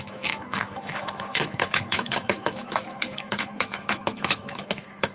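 A crisp white puffed cracker crunching as it is bitten and chewed close to the microphone: one loud crunch about one and a half seconds in, then a quick run of sharp crunches, about four a second.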